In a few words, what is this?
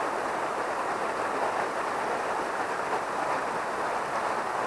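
stream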